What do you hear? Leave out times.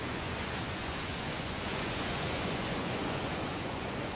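Continuous rush of breaking water and churning whitewater in an artificial surf pool, swelling and easing, with wind buffeting the microphone.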